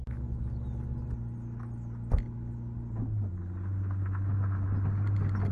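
Tow vehicle's engine running at low speed while backing a boat trailer across gravel toward a launch ramp. There is a single sharp knock about two seconds in. About a second later the engine note drops and gets louder as the vehicle moves off, and a rough gravelly noise builds under it.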